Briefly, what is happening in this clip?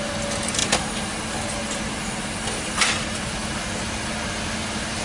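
Liebherr 946 crawler excavator's diesel engine running steadily while it works a demolition boom, with sharp knocks and cracks of concrete breaking and falling.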